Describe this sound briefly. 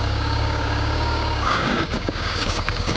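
BMW R1200GS boxer-twin engine running at low speed as the motorcycle picks its way over a rocky dirt trail.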